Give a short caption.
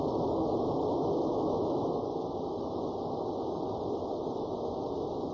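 Cummins ISB 5.9-litre 24-valve diesel running steadily with its newly replaced fuel control actuator, heard as an even, muffled drone with no stumbles.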